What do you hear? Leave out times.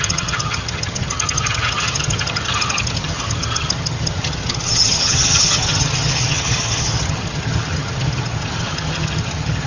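Fishing reel being cranked: a fast, steady mechanical ticking throughout.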